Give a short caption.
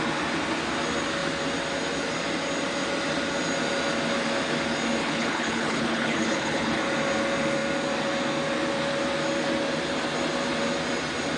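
Vax Rapid Power Plus upright carpet washer running as it washes carpet, its suction motor giving a steady hum with a constant tone.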